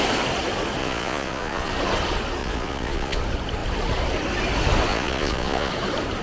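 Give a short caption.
Small Baltic Sea waves lapping at the shoreline, with wind on the microphone and faint voices from a crowded beach behind.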